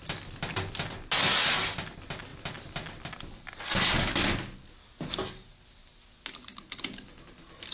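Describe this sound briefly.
Hand ratchet and socket breaking loose nylon-insert lock nuts on an aluminium transmission case: irregular metallic clicks and clinks of the tool and nuts.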